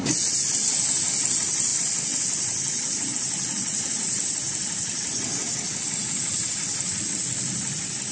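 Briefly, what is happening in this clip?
HighTex 71008S heavy-duty programmable pattern sewing machine running through a stitch cycle on thick webbing strap, with a loud steady hiss over its running.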